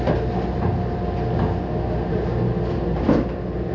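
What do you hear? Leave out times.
Steady drone of workshop machinery running beside a CNC router, with scattered light clicks and knocks as hands work at the machine table.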